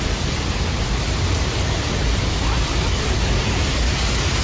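Niagara Falls pouring down just outside a tunnel portal: a loud, steady, even rush of falling water, heard from inside the rock tunnel.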